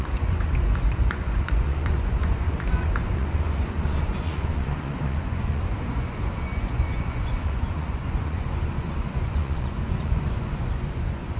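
Steady low outdoor rumble of background noise, with a few faint short high ticks and chirps in the first three seconds.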